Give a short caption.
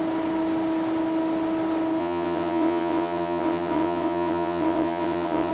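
Univac industrial vacuum loader running at a steady speed: a constant droning whine over an even hiss, unchanging throughout.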